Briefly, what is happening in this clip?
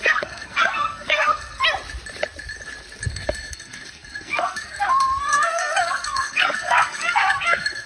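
A pack of rabbit dogs baying on a rabbit's trail, the cry of hounds running a rabbit by scent.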